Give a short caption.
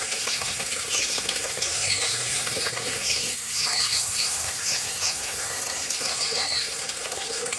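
Water from a miniature belt-driven toy water pump pouring in a steady stream and splashing into a small pool, over a steady low hum.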